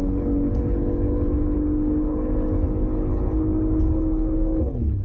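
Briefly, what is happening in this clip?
BMW i8's turbocharged 1.5-litre three-cylinder engine through a custom exhaust, heard from inside the cabin, running with a steady drone under load.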